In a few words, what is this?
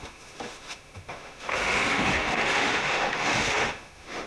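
door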